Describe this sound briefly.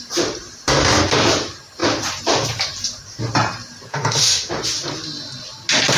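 Irregular knocks and clatter.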